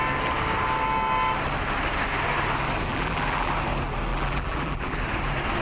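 Steady street traffic noise, with a car horn held for about a second and a half near the start.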